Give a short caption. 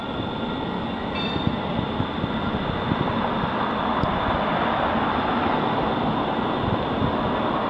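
Steady rumble of passing vehicles.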